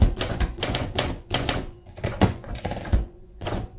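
Manual desktop typewriter being typed on: a quick run of sharp, uneven key strikes as the typebars hit the platen and type out a word.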